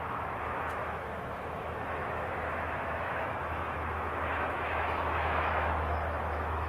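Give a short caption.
Lockheed C-130K Hercules landing.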